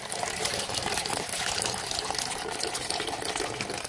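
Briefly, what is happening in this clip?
Tap water running steadily into a plastic bowl of soaked brown rice, splashing as a hand swirls the grains to rinse them.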